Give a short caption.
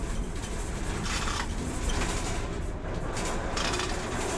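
Ship-to-shore container crane running, heard from the operator's cab: a steady rumble with rattling and clanks as the trolley carries the spreader from the ship's hold out over the quay.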